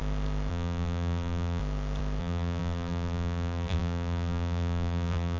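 Steady electrical mains hum, a low drone with a stack of even overtones, with a few faint ticks.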